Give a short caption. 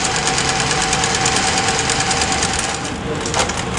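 Golden Wheel CS-2480D-BFT single-needle zigzag lockstitch industrial sewing machine sewing at steady speed, with a fast, even rhythm of needle strokes.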